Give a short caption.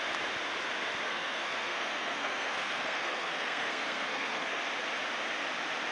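Steady, even rush of water from Chinda Falls, a broad curtain waterfall pouring over a rock ledge into the river below.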